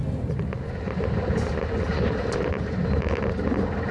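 Passenger train running at speed, heard from inside the carriage: a steady low rumble with scattered clicks and knocks.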